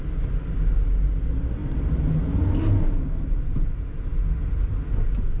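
Low, steady road and engine rumble of a car moving in slow city traffic, heard from inside the car, swelling briefly about three seconds in.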